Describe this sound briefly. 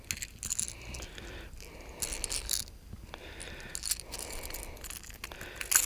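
Handling noise from landing a largemouth bass and its lure in a boat: scrapes, small clicks and rattles.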